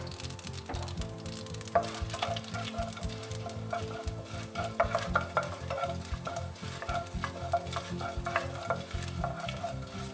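Mustard seeds and urad dal sizzling and crackling in hot oil in a nonstick pan, the seeds spluttering as a South Indian tempering (tadka) cooks. From about one and a half seconds in, a wooden spatula scrapes and stirs them around the pan.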